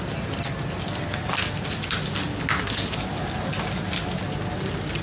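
House crows' beaks pecking grain off a concrete floor: irregular sharp taps and clicks, a few of them loud, over a low steady hum.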